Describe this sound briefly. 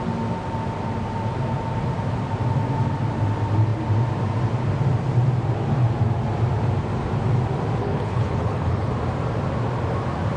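Low, steady rumble on an underground MRT station platform behind closed platform screen doors.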